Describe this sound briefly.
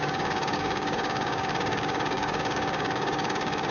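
Movie projector running: a steady mechanical whir with a constant tone, unchanged throughout.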